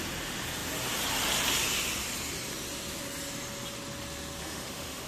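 Steady rushing noise of rain, wind and tyres on a wet road from a moving motor scooter, with the scooter's engine running underneath. A thin steady whine joins about halfway through.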